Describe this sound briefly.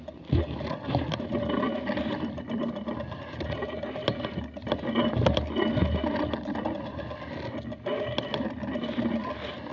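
Wind buffeting the camera microphone in irregular gusts, with scattered clicks and knocks from a mountain bike being pushed on foot through mud.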